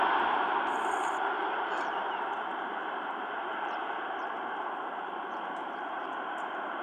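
Jet engine noise from an Airbus A330-300's two Rolls-Royce Trent 772B engines on the landing rollout, a steady roar fading gradually as the airliner slows and moves away down the runway.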